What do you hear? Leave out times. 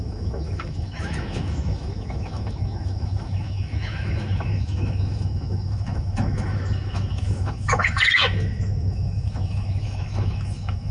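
A quail in an aviary, disturbed on its nest as its eggs are collected.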